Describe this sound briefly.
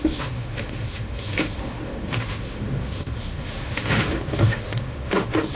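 Hands handling a cardboard box in clear plastic shrink-wrap, with sharp taps and clicks of the box and fingers against the wrap. The film crinkles and tears as it is peeled off.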